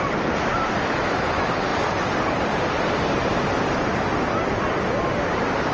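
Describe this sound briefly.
Black Sea surf, a steady rush of small waves breaking and washing up onto a sandy shore, with faint voices of people in the distance.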